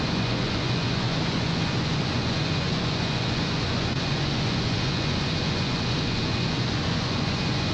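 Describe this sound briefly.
900 kVA Caterpillar diesel generator set running on a test run.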